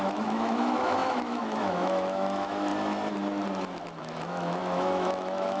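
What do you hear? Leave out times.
A Lada's 1.3-litre four-cylinder racing engine under hard driving, heard from inside the cabin. The revs climb and fall repeatedly, dropping sharply several times.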